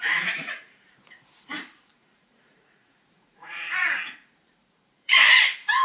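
A toddler laughing and squealing in several short bursts with pauses between, the last, near the end, the loudest.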